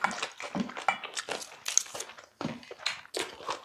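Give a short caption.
People chewing mouthfuls of bibimbap, picked up close by clip-on microphones: dense, irregular wet clicks and crunches of chewing, with chopsticks clicking against stainless steel bowls.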